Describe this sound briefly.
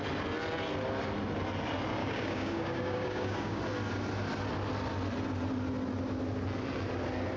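A field of compact dirt-track race cars with their engines running, several overlapping engine notes rising and falling as the cars rev and pass.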